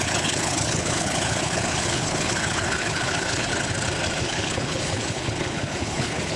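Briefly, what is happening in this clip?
Diesel locomotive hauling a passenger train past at close range.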